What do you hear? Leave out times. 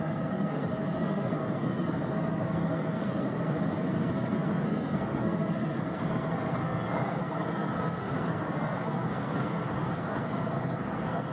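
A helicopter in flight, heard from inside the cabin: steady, loud engine and rotor noise with a few faint steady whining tones on top.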